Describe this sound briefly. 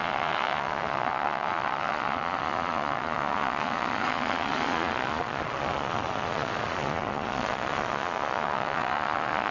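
Steady motorway traffic noise: lorries and cars passing below, a constant tyre roar with the low hum of diesel truck engines coming and going.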